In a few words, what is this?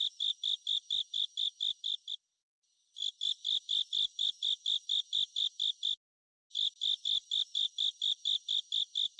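insect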